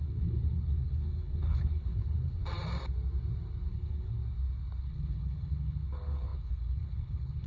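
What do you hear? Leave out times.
RadioShack 12-587 radio sweeping the FM band as a ghost box: short bursts of static and station snippets.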